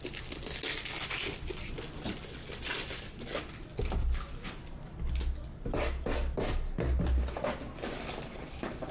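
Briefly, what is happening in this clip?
Card-box packaging and pack wrappers crinkling and tearing, with irregular crackles and handling clicks, as a box of 2020 Panini Select football cards is opened and its packs pulled out.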